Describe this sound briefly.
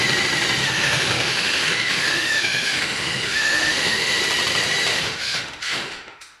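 Electric motors and gear trains of a LEGO Technic remote-controlled tracked straddle carrier running as it drives and handles a container: two long stretches of steady high whine, with quieter gear whirring in between.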